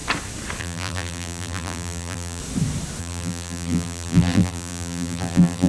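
Sheets of paper being handled and shuffled on a desk: scattered light rustles and clicks, with a few dull knocks about four and five seconds in.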